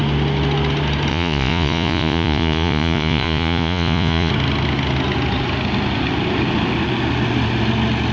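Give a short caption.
Diesel engine of a Volvo EW130 wheeled excavator running steadily as it digs and swings, an even low drone throughout.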